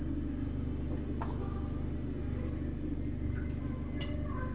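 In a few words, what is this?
spoon and bowl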